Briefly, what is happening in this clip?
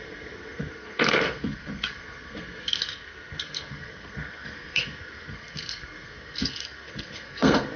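Plastic LEGO pieces being handled and pressed together: irregular sharp clicks and knocks, a few louder snaps among many light ticks, over a faint steady hiss.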